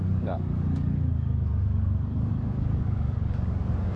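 Low engine rumble of a passing motor vehicle, swelling to its loudest about halfway through and then easing off as its pitch drops slightly.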